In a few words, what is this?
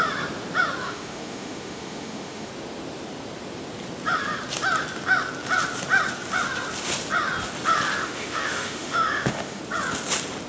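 bird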